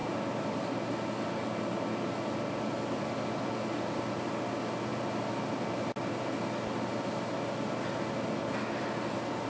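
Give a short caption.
VC999 QS8 K8 automatic belt vacuum chamber packaging machine and its conveyor running: a loud, steady mechanical hum with a hiss over it.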